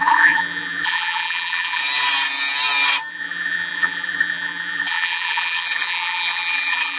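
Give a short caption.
Ryobi bench grinder motor spinning up with a short rising whine.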